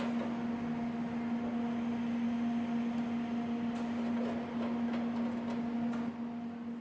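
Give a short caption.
A steady electrical hum from a workshop machine, over scattered knocks and clicks of sheet-steel panels being handled.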